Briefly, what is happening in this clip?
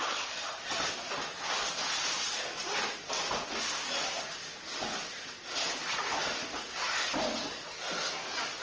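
Two grapplers rolling on mats: continuous shuffling, rubbing and thudding of bodies on the mat, mixed with heavy breathing and short grunts.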